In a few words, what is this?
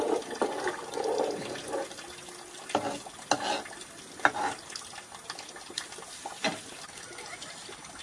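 cooking pot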